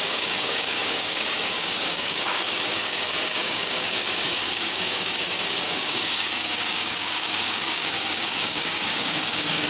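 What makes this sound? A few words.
vacuum cleaner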